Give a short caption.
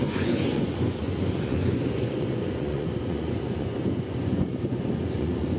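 Motorcycle riding steadily along a road: an even engine and road noise with no breaks.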